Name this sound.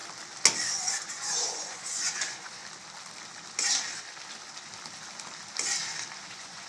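stirring pan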